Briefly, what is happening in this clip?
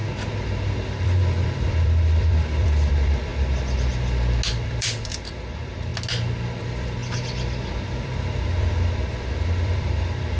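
Flintknapping: notching a stone point by pressure flaking.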